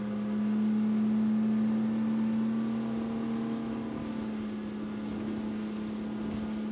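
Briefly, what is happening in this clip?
Bay boat's outboard motor throttling up as the boat gets underway.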